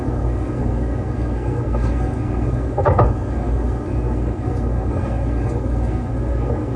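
Hands dredging chicken tenders through egg wash and crumb breading, soft handling and rustling over a steady low hum, with a short knock about two and a half seconds in.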